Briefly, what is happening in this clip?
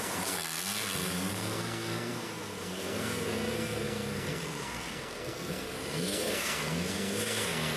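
Off-road 4x4 engines revving hard up and down, again and again, with bursts of hissing spray as spinning tyres throw mud.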